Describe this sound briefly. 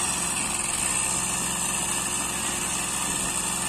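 Swaraj 855 tractor's diesel engine held at high revs under heavy load, running steadily as it strains against a fully loaded sand trolley stuck in soft sand.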